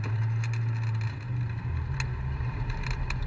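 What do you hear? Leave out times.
Off-road vehicle engine running at low trail speed, its pitch stepping up and down as the throttle changes over the ruts.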